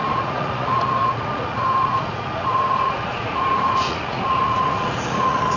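A truck's back-up alarm beeping steadily while reversing, seven even beeps about one a second, over the low hum of an engine running.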